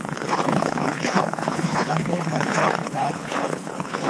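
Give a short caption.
Irregular crunching footsteps on packed snow, with indistinct voices.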